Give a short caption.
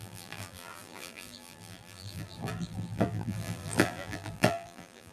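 Knife cutting and scraping through a raw lamb carcass on a metal tray.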